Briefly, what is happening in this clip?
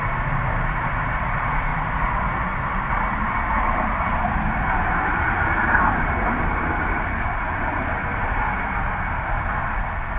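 A natural gas well flare burning, a steady, unbroken noise with no change in level.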